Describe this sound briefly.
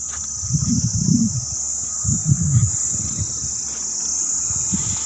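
A chorus of insects chirring in one steady, high-pitched drone.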